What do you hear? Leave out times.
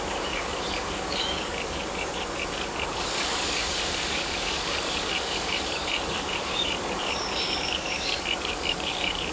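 Two heritage diesel locomotives, 4702 and 4204, hauling a passenger train toward the listener.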